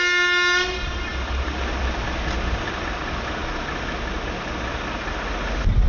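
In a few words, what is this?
siren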